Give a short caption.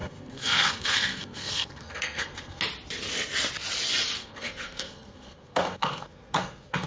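Groceries handled and set into clear plastic organizer bins: rustling and crinkling of food packaging, with taps and clicks of items put down in plastic containers.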